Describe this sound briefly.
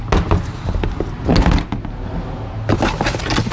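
A cardboard box being handled and rummaged through: irregular rustles, scrapes and knocks from the box flaps and the metal and plastic step parts inside, over a steady low hum.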